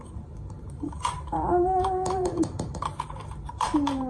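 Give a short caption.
Hard plastic action figures clacking against each other and knocking on a tile floor in many sharp, irregular clicks. A child's voice makes short wordless fight noises that slide up and down in pitch in between.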